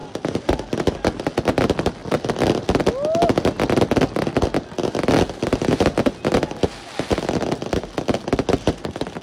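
Fireworks and firecrackers going off in rapid, overlapping bangs and crackles without a break, with a short rising whistle about three seconds in.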